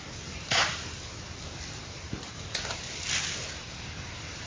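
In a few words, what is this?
machete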